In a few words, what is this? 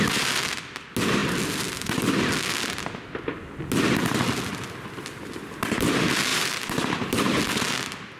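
fireworks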